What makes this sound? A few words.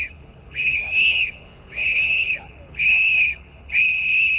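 whistle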